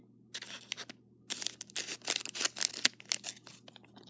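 A plastic LEGO blind-bag packet crinkling and rustling as it is handled and opened. There are a few faint ticks at first, then a dense run of crackles from about one and a half seconds in.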